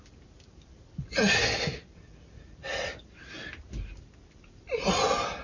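A man breathing hard while doing push-ups: two loud, forceful exhales about three and a half seconds apart, with quieter breaths between.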